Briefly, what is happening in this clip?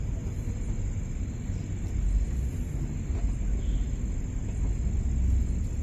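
Crickets trilling steadily at a high pitch over a low background rumble.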